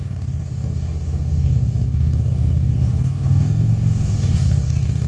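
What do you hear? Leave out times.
Harley-Davidson touring motorcycle's V-twin engine running at low speed through tight cone turns. The engine note holds steady and dips briefly a few times as the throttle eases off.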